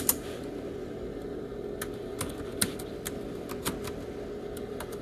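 Keys tapped on an HP laptop's built-in keyboard: scattered single key clicks, a quick pair just after the start and a run of taps in the middle, as a command line is typed and entered.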